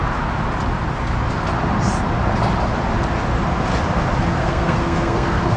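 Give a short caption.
Steady low rumble of a moving vehicle.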